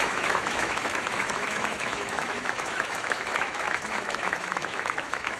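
A roomful of people applauding, with one pair of hands clapping close by. The applause thins out near the end into separate claps.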